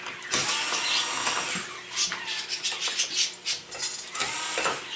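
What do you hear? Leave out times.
Cordless screwdrivers whirring in short runs as screws come out of the TV's sheet-metal back and stand brackets, mixed with clinks and rattles of metal parts and circuit boards being handled on the steel panel.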